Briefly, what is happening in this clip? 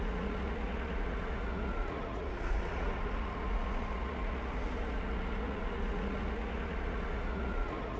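Farm tractor's diesel engine running steadily at low speed while it drives slowly and tows a folded flex-wing mower.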